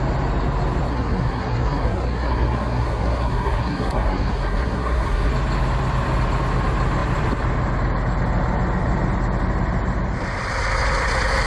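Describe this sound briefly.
Diesel engine of a parked Kenworth semi truck idling steadily.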